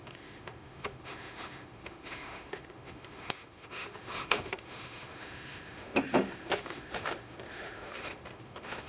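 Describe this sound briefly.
A cardboard Logitech C920 webcam box and its clear plastic insert being handled and opened: scattered clicks, crinkles and rubbing of cardboard and plastic.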